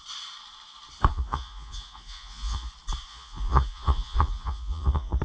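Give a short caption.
Irregular dull knocks and sharp clicks, about fifteen scattered through, some in quick pairs, over a faint steady hiss.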